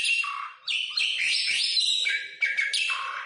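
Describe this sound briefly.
Asian pied starling (Gracupica contra) singing.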